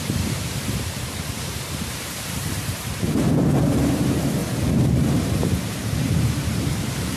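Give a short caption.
Heavy rain pouring steadily on trees.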